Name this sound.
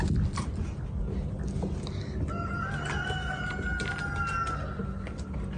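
rooster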